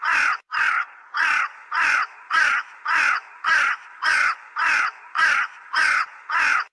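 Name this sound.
raven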